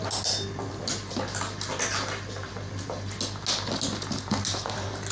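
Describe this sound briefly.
A small dog stepping in and out of a plastic crate on a wooden floor: irregular light ticks and taps from its claws and the crate.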